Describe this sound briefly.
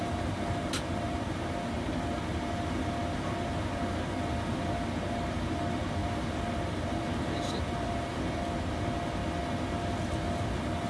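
Cabin noise inside a Bombardier Challenger 350 business jet in flight: the steady drone of its twin rear-mounted turbofans and the rushing airflow.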